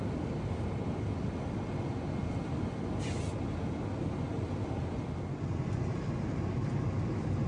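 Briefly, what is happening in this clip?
Boeing 777-300ER cabin in flight: the steady low roar of engines and airflow, swelling slightly a couple of times.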